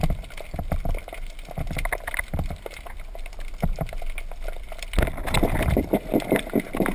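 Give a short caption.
Underwater sound picked up by a diver's camera: water swishing.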